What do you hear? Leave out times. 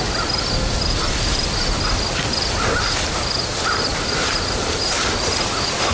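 Crickets chirping in a fast, even pulse, the steady background of a night garden. A few soft rustles and knocks sound over it.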